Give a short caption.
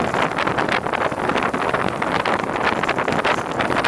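Wind buffeting an action camera's microphone on a moving bicycle, a loud steady rush, with many short clicks scattered through it.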